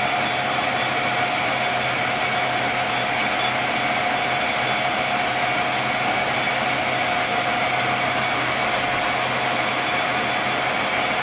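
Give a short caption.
Roskelley 14-inch by 40-inch engine lathe running with its spindle and three-jaw chuck turning: a steady mechanical whine with several constant high tones over an even hum, unchanging throughout.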